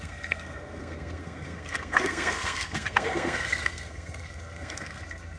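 Shallow seawater lapping and trickling against rocks at the water's edge, with two small splashes about one and a half and two and a half seconds in.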